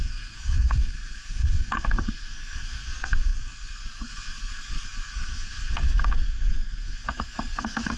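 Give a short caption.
Low rumble and irregular sharp knocks and crunches of a handheld action camera being moved about over snow and rock.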